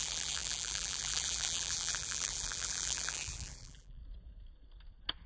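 Rack of ribs sizzling on a Blackstone griddle, a dense steady hiss that cuts off about three and a half seconds in. Then a quieter campfire of burning logs, with one sharp pop and a few fainter crackles.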